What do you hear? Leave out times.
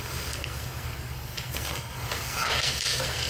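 Clothes being pulled out of a closet by hand.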